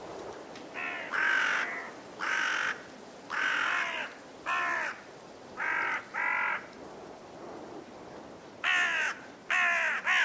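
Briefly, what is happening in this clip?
A crow cawing repeatedly: about eleven harsh caws in short series of one to three.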